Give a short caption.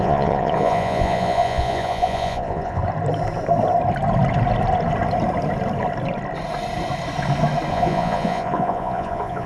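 Scuba regulator breathing underwater.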